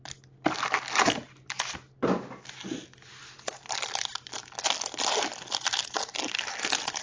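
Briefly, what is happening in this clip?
Plastic-foil wrapping crinkling and tearing in irregular bursts as a box of trading cards is unwrapped and a card pack is ripped open by hand.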